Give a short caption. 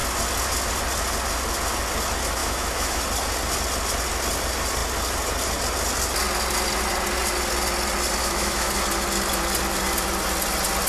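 Vintage Fordson tractor's four-cylinder engine running steadily with a low, even beat as it drives the cable winch.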